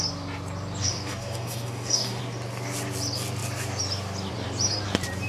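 A small bird chirps high and short about once a second over a steady low hum, with a sharp click about four and a half seconds in.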